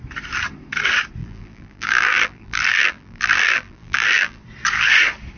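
Plastering trowel spreading and smoothing wet ready-mix cement plaster over concrete in repeated strokes, about one every two-thirds of a second. The first three strokes are short and light; the last five are longer and louder.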